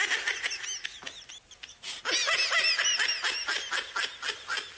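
High-pitched giggling laughter in two bouts of quick, rapid pulses, the second bout longer.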